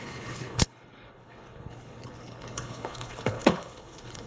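Butter sizzling steadily in a heated skillet on the stove, with a few sharp clicks, the loudest about half a second in.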